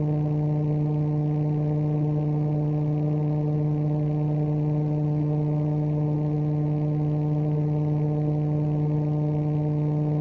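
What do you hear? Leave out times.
A steady low electrical-sounding hum with a row of overtones above it, unvarying in pitch and level.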